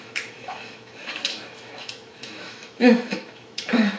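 Wet mouth clicks and smacks of a person eating chicken wings and licking sauce off her fingers, then two short 'mm' hums of enjoyment about three and four seconds in.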